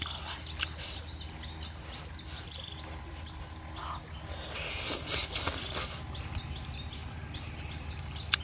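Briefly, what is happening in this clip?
Close-miked eating of grilled fish: scattered wet mouth clicks and lip smacks.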